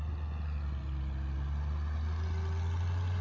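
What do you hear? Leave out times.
Heavy diesel engine of a Komatsu bulldozer at work.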